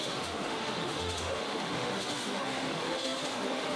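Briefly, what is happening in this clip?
Screw-making machinery running with a dense, steady mechanical din and frequent sharp metallic clinks of small steel screws.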